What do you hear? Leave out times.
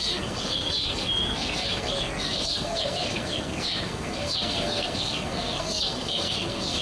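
Small songbirds chirping.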